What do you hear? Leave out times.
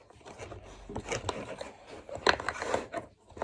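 Plastic hexagonal game blocks clacking and scraping as they are fitted into a plastic tray: a few sharp clicks with quieter rubbing between them.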